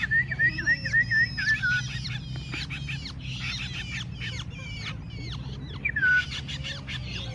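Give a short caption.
Tame songbirds calling at close range.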